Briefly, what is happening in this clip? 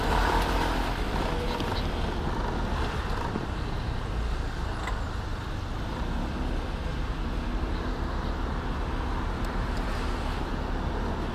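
Honda SH150i scooter riding in city traffic, its engine running under a steady low rumble of wind noise, with other vehicles around.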